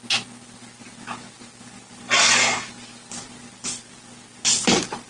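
A person's soft breathy sigh, one exhale of about half a second, over a faint steady room hum, with a couple of faint clicks around it. A louder knock or rustle comes near the end.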